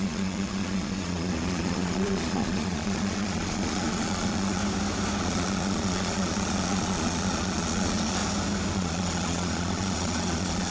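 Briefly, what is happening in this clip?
Heavy diesel engine running steadily at constant speed, an even low hum with no revving.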